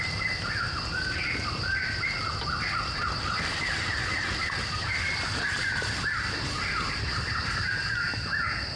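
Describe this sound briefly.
Birds chirping and calling over a steady, high insect drone.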